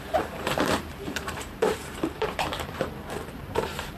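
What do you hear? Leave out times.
Handling noises of school supplies being moved and set down on a wooden floor: scattered light clicks and rustles.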